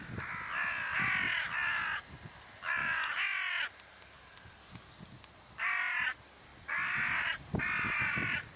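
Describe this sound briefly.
A flock of crows cawing as they circle overhead, disturbed and flushed into the air. Several birds call in quick, overlapping runs of harsh caws, broken by short pauses between bouts.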